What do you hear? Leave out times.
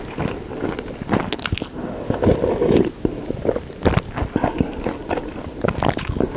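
Close-miked chewing of pork belly gimbap: wet mouth sounds with frequent crisp crunches and clicks, some of them sharper and louder.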